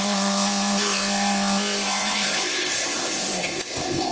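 Two-stroke chainsaw running at full throttle as it cuts through a tree branch, one steady high engine note; about two and a half seconds in the throttle is released and the engine winds down to a lower idle.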